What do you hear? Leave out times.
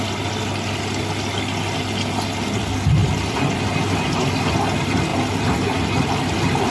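Miele Novotronic W925 front-loading washing machine taking in water for its last rinse.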